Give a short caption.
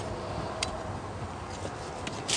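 Knife slicing through a grilled ribeye steak on a cutting board, with faint scraping of the blade and clicks of the metal tongs holding the meat.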